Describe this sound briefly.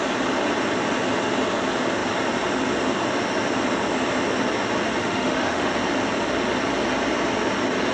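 Handheld gas blowtorch flame burning steadily with an even rushing hiss, heating a copper pipe joint to red heat for brazing with a phosphor-copper rod.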